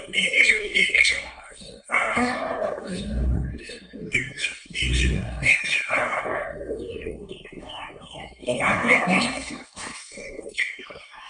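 Plastic fertiliser packet crinkling and rustling in uneven bursts as it is handled and turned over.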